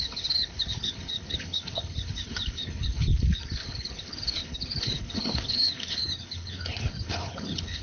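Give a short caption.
A small bird twittering in a long run of quick, high chirps, over faint low rumbling with a sharp click and a low bump.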